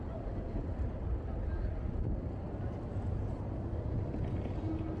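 Steady rumble of city street traffic, heard from a moving bicycle, with no single event standing out.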